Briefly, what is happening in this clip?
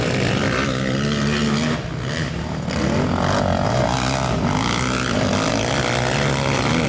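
Engines of several racing quads over 450 cc revving hard, their pitch rising and falling as the riders accelerate and back off around the dirt track.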